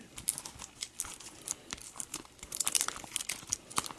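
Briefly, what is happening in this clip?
Plastic shrink wrap being torn and peeled off a Blu-ray case.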